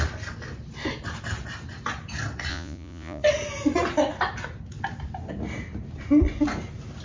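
Small sounds from a puppy being held and petted, with a woman's short laugh about midway and rustling from handling.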